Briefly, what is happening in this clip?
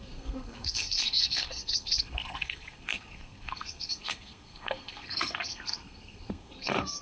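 A peacock bass being cleaned by hand in shallow water: irregular scraping clicks and small splashes. Birds chirp through it.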